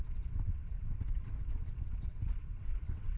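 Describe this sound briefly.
Wind buffeting the microphone of a camera on a moving bicycle, with road rumble and irregular rattles from the ride over the pavement.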